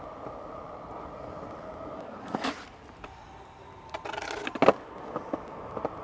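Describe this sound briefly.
Skateboard clacks and knocks: scattered sharp taps.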